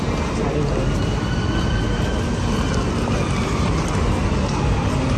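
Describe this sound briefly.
Electric passenger train running with a steady low rumble, the whine of its motors slowly rising and falling in pitch.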